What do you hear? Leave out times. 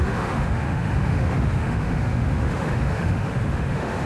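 Road and wind noise of a car travelling at highway speed, heard from inside the cabin: a steady, loud, low rumble with a hiss above it.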